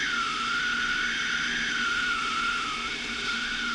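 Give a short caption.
Wind rushing over the camera microphone of a tandem paraglider in a steep spiraling turn.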